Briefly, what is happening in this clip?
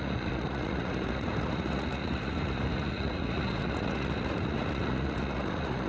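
Small radio-controlled model airplane's motor and propeller running steadily in flight, heard from a camera mounted on the plane: a steady high whine over a continuous rush of air.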